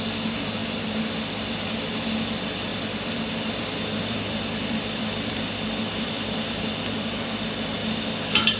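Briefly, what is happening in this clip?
Scratch-start DC TIG welding at 95 amps on a Vulcan OmniPro 220: a steady arc over the welder's hum.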